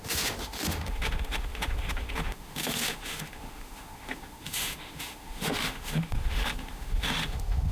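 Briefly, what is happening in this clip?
Kitchen knife chopping garlic and onion on a plastic cutting board.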